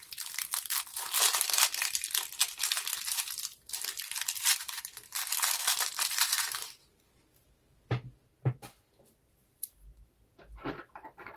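Thin plastic piping bag crinkling and rustling as it is handled. This stops about six and a half seconds in, and a few separate light taps follow.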